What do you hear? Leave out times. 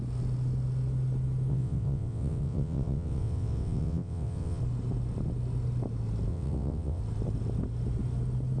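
Motorcycle engine running while riding, its note shifting up and down a few times with the throttle, with wind rushing over the microphone.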